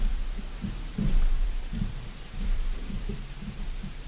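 Footsteps on a wooden pulpit floor and steps, heard through the pulpit microphone as irregular dull low thuds, over a steady low hum.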